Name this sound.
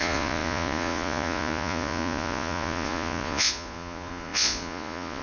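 chest expander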